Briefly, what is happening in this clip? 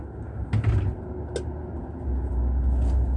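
Low background rumble that swells and eases.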